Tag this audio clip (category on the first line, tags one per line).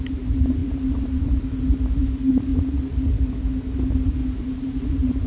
Soundscapes > Nature
field-recording
frozen
ice
ice-fissures
lake